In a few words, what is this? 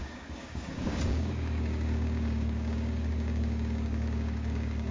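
car engine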